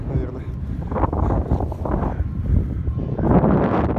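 Wind buffeting the microphone: a loud low rumble that gusts up and down.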